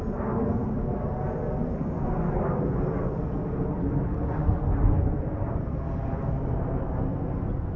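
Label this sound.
rumble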